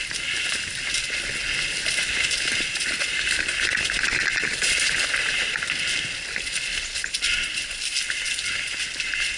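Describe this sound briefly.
Mountain bikes rolling along a dirt trail strewn with dry leaves: a steady thin hiss of tyres and air, broken by frequent small clicks and rattles as the bikes go over bumps.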